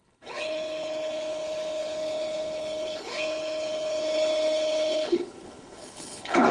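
An Elmod Fusion sound board plays a KV-2 tank's cold-start sound through a small speaker. Two spells of a steady starter-like whine and hum, each opening with a short rising sweep, are followed near the end by the engine sound coming in much louder with wavering pitch.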